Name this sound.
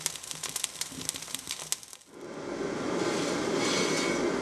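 forge fire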